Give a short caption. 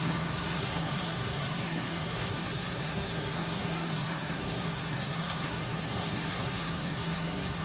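Tractor engine running at a steady, constant speed: an even, low drone.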